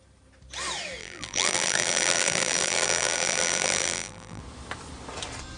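Small electric vacuum cleaner run for about three seconds: a loud, even rush of air with a steady high whine, which starts suddenly and then dies away. A short falling tone comes just before it.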